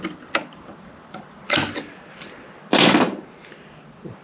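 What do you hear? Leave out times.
Metal clicks, clinks and short scrapes of hand tools working a brake caliper retaining spring into its groove on a disc brake assembly.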